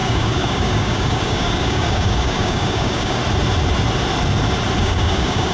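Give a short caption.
Steady rush of airflow over the canopy inside the cockpit of an Alisport Silent-in motorglider in gliding flight, its engine stowed, with an uneven low rumble underneath.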